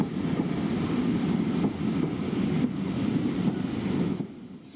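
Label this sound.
steam train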